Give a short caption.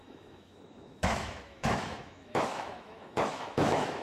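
Aerial fireworks bursting overhead.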